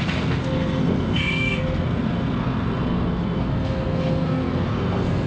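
Hidromek excavator's diesel engine and hydraulics running steadily under load as the bucket dumps and swings back, with the last of a bucketload of dirt pouring into a dump truck's body at the start. A brief high-pitched beep sounds about a second in.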